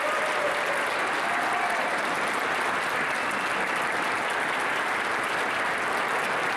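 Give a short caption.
Large audience applauding steadily in a standing ovation.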